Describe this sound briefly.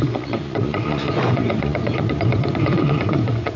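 Handling noise from a Garmin VIRB action camera being picked up and carried: low rubbing and rumbling on the camera body and mount.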